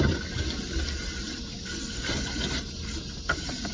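Water running and splashing, with a couple of low thumps near the end.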